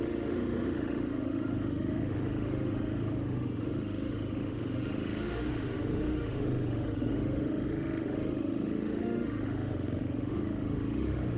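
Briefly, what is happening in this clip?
Off-road dirt bike engine running steadily at low revs, rising and falling a little with the throttle as the bike picks its way over rocky, technical single track.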